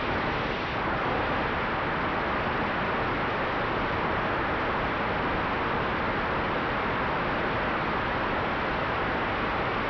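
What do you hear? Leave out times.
Model airplane's motor and propeller heard from a camera mounted on the aircraft, buried in loud, steady wind and prop-wash noise with a faint steady whine.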